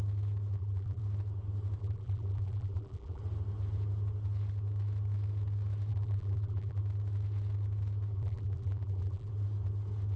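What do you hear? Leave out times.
Loud, steady cabin drone of a DHC-8-Q400's turboprop engines and six-bladed propellers in flight, heard from a seat beside the engine: a deep, even hum from the propellers over a duller airflow rush.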